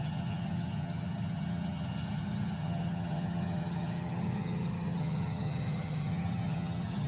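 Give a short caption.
Diesel engine of a loaded logging truck running steadily as it pulls along a muddy dirt track.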